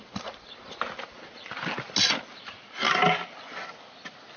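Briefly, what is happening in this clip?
Dry, weathered wooden branches knocking and clattering as they are picked up and handled, a few separate sharp wooden knocks.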